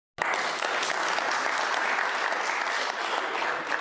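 Applause from a crowd of many hands, steady after a brief gap of silence at the start, beginning to fade near the end.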